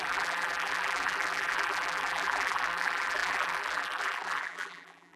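Congregation applauding, steady for several seconds, then dying away near the end.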